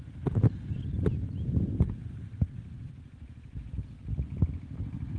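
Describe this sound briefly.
A low, steady small-engine drone with scattered knocks and clicks.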